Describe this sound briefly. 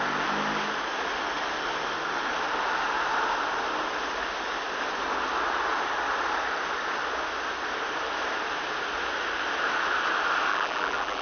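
Water rushing and churning steadily into a canal lock chamber through the opened gate paddles as the lock fills.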